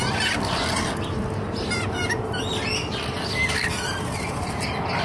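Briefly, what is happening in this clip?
Rainbow lorikeets squawking.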